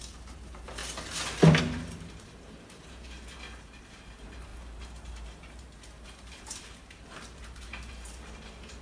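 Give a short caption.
Hinged plywood trap lid over a glass tank knocking as it tips and swings back while rats step onto it.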